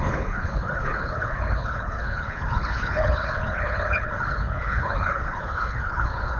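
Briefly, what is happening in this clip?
Distant animal calls.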